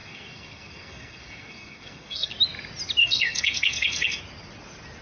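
Domestic chicken chicks peeping: a quick run of high, downward-sliding peeps lasting about two seconds, beginning a little over two seconds in.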